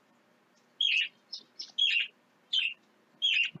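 A bird chirping: a handful of short, high chirps spaced through the pause, starting about a second in.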